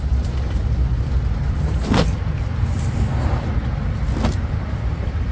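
A steady low rumble in the background, with two brief knocks from a ceramic pot being handled while soil is firmed around a succulent, the louder one about two seconds in and a softer one a couple of seconds later.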